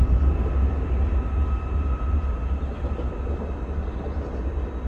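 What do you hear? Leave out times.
Class 88 locomotive running light past on the rails.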